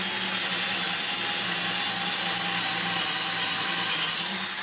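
AEG BS14 G3 Li 14-volt cordless drill-driver in first speed and drilling mode, its motor whining at a steady pitch as a 10 mm bit bores into a wooden block.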